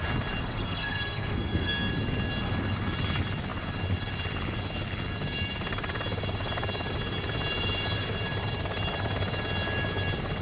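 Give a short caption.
Aérospatiale Alouette III helicopter in a low hover: a steady high whine of its Turbomeca Artouste turbine over the beat of the main rotor.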